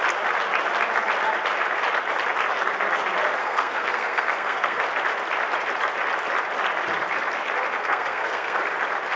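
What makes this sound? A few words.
applause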